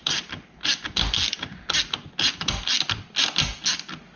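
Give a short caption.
Small hand ratchet clicking as it backs out a seat belt anchor bolt, in short uneven runs of clicks.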